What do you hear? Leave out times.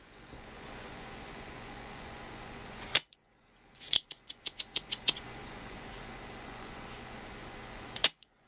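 Soldering-iron work on a circuit board: short runs of small sharp clicks and taps.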